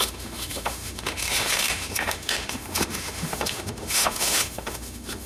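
Paper and plastic rustling and crinkling, with small taps and clicks, as mail is handled and a card is drawn out. The rustling comes in louder bursts about one and a half seconds in and again about three and a half seconds in.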